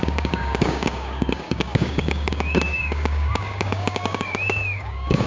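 Fireworks display going off in quick succession: many sharp bangs and crackles of bursting shells, with one louder bang about five seconds in.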